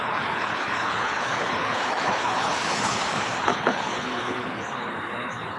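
Steady rushing background noise, with two quick sharp clicks close together about three and a half seconds in.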